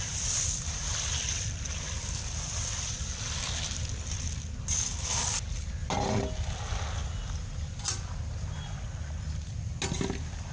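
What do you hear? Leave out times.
A long metal ladle stirring pasta in a thin milky sauce in a large metal kadhai, sloshing and scraping.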